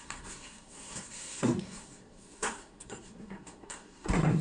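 Table saw being slid along its wooden rail: wood scraping and knocking on wood, with a few sharp knocks and a louder knocking scrape near the end.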